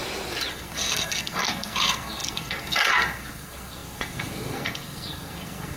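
Hand tools tapping and scraping on steel as welding slag is chipped off a weld with a screwdriver and a makeshift hammer: a few light metallic knocks and scrapes, the loudest a sharp strike about three seconds in, over a low steady hum.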